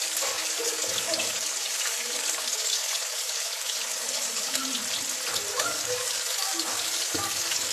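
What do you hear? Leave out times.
Fish pieces sizzling in hot oil in a steel kadhai, a steady hiss with scattered small crackles and pops.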